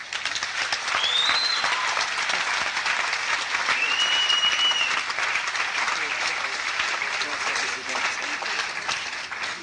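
Concert audience applauding with two whistles: a short rising one a little over half a second in, and a longer, held one around three and a half seconds in. The applause thins out toward the end.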